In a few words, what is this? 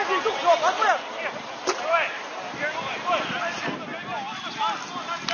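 shouting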